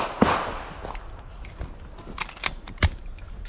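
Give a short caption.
A .45 ACP Sig Sauer 1911 MAX pistol fired in a long string of well over a dozen shots, in quick pairs and short runs, with two brief breaks.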